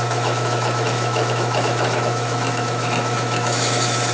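Drill press motor running steadily with a low hum while its twist bit drills out the hole of a metal washer held in pliers. A harsher, higher cutting noise comes in near the end as the bit bites into the washer.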